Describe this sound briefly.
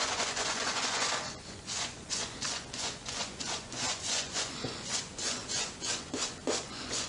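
Badger-hair shaving brush scrubbing lather onto a stubbled face.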